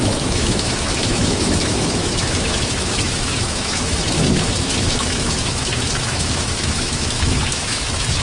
Soundscapes > Nature
Rain & Thunder on Back Porch - Edited
EDITED: Increased stereo width of original recording.
backporch, field-recording, nature, rain, storm, thunder, thunderstorm, weather